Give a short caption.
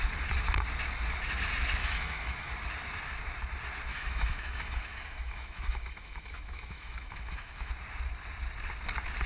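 Vehicle driving slowly over a rough dirt road: a steady low rumble, with a few sharp knocks and rattles as it jolts over bumps.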